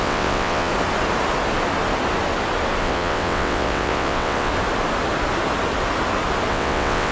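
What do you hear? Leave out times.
Steady rushing of a rocky river's white-water rapids below.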